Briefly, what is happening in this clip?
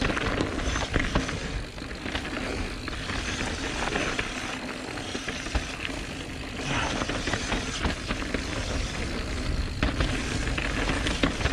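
Mountain bike ridden fast along a rough dirt trail: continuous tyre rumble and rattling of the bike over the ground, dipping briefly a few times.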